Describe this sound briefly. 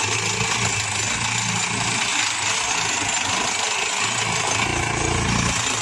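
Borewell drilling rig running loud and steady as it drills into the ground, a continuous rattling machine noise.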